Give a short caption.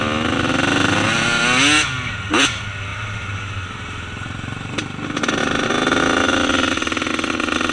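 Dirt bike engine heard from on board while riding, the revs rising and falling as the throttle works.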